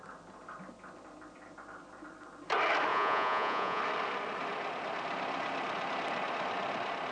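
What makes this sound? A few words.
engine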